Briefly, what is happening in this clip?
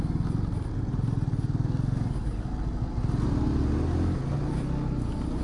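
Bajaj Pulsar 150 motorcycle engine running under load on a rough uphill track.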